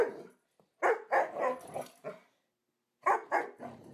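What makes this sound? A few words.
dog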